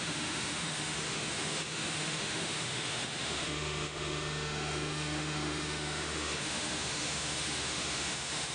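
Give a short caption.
John Deere 1025R compact tractor's three-cylinder diesel running steadily as it tows a Sweep-All sweeper, whose rotating brush sweeps grit and gravel off pavement.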